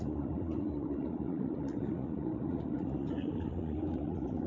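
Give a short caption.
Steady jet airliner cabin noise in flight: the low, even drone of the engines and airflow heard through the fuselage, with a few faint ticks.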